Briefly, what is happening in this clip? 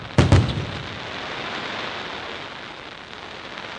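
Aerial firework shells bursting.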